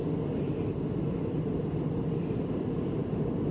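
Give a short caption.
Steady cabin noise of a jet airliner in flight: engine and airflow rush heard from a window seat. It is deep and even and does not change in level.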